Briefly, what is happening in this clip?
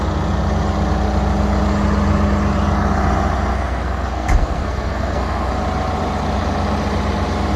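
Manitou MT733 telehandler's diesel engine running steadily at low revs.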